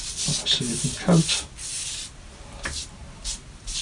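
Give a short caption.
Damp sponge rubbed over watercolour paper in repeated strokes, wetting the sheet ahead of a wash. A few longer wipes come first.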